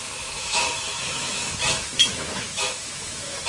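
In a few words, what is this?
steam locomotive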